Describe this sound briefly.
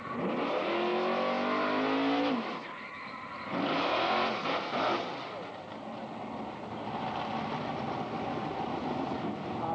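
A pickup truck's engine revving hard and accelerating, its pitch climbing and dropping several times through the run.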